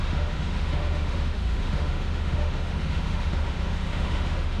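Air-cooled 2332cc VW flat-four engine of a 1967 Beetle idling steadily, a low, even exhaust note.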